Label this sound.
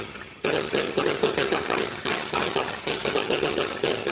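fireworks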